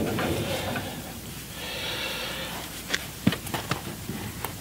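Small metallic clicks and taps of an adjustable wrench being fitted and worked on the locking-handle nut of an old cement mixer, a few of them spread over the last two seconds. There is a breath about two seconds in.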